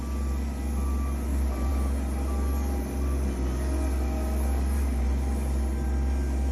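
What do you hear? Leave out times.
Engine of a small ride-on twin-drum roller running steadily as it travels across the sand.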